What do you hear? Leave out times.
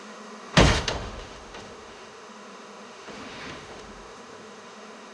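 Honeybee swarm buzzing steadily around a nuc box held up into the tree.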